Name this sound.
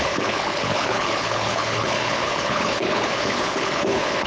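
frying food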